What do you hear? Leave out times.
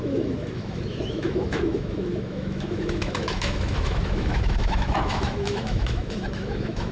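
Domestic pigeons cooing over and over in low, wavering calls.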